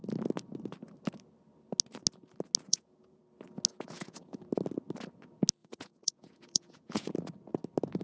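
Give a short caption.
Quick, irregular clicks of typing and tapping on a smartphone's on-screen keyboard, in runs with short pauses, with a few soft low thumps between.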